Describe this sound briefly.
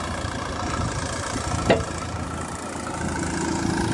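Wood-Mizer LT70 portable bandsaw mill sawing through a square teak cant, its band blade running with a loud hiss over the engine.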